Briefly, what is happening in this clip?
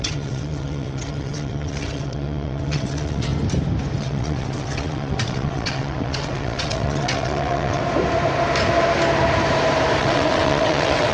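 PKP Intercity passenger train hauled by a Newag Griffin EU160 electric locomotive running through the station.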